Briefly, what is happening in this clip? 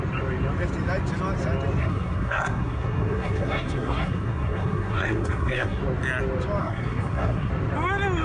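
Steady low road and engine rumble inside a moving car's cabin, with faint talk-radio voices underneath.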